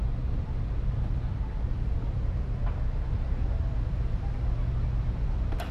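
Steady low rumble of a cruise ship's background noise, with a single sharp click near the end.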